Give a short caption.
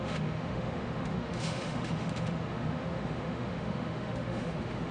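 Steady machine hum.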